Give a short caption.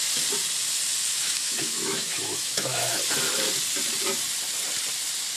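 Venison burger patties sizzling on a grill grate as they are flipped and shifted with a metal spatula, a steady frying hiss.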